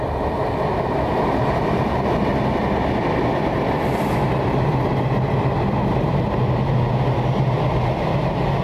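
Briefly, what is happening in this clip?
Freight train hauled by two diesel locomotives passing through a station without stopping.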